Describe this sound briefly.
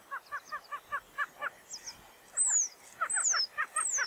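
Ruffed grouse giving rapid runs of short clucking call notes.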